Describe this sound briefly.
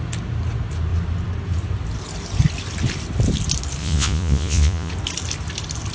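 An outdoor water spigot opened with a forged steel handle: a few light metallic clicks and knocks as the handle is worked on the valve stem.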